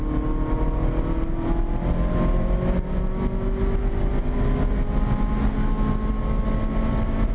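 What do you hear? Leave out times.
Peugeot 106 Rallye's four-cylinder engine driven hard, heard from inside the cabin.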